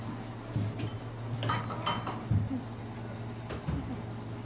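A few scattered knocks and light clinks over a steady low hum.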